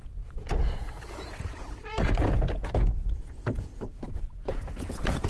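Irregular knocks and thuds on a fishing boat's deck and hull as a person moves about and handles gear, with a few sharper knocks about two, three and five seconds in over a low rumble.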